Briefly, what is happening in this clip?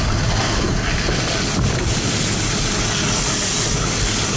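Steady rushing of a fire hose stream being sprayed into a burning house, over a low rumble.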